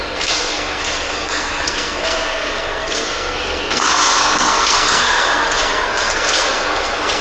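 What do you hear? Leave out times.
Large sports hall ambience with scattered sharp clicks and metallic pings.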